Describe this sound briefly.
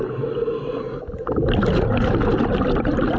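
Scuba regulator breathing heard underwater.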